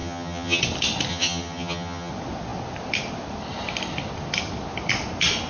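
Irregular metallic clicks and clinks from the springs and parts of a Lokka locker being fitted into a differential carrier by hand, with a heavier metal clunk near the end.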